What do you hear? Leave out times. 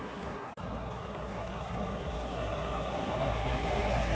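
Road traffic: cars driving past on a street, their engine and tyre noise swelling and fading away.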